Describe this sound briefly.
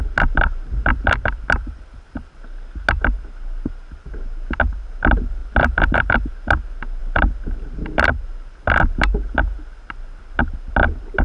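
Choppy water slapping and knocking irregularly against a plastic kayak hull, over a low rumble of wind and water, with a faint steady high tone.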